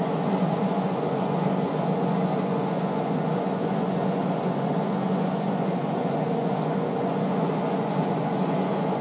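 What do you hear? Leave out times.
Combine harvester running steadily while it cuts rice, heard from inside the cab: a constant machine drone with several steady hum tones.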